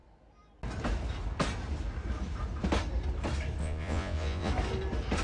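Kuranda Scenic Railway train carriage running on the track: a steady low rumble with irregular creaks and knocks from the carriage and running gear, starting about half a second in after a brief silence.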